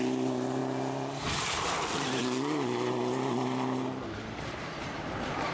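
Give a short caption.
Mitsubishi Lancer Evolution rally car driven flat out through a corner.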